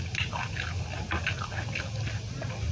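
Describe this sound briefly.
Close-up eating by hand: fingers working rice and curry with crushed papadam on a steel plate, with chewing and short crisp crunches.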